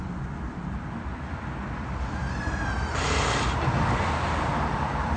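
Wrench on a spark plug being tightened: a few sharp clicks shortly after the start and again near the end, over a low steady rumble, with a brief rush of noise about three seconds in.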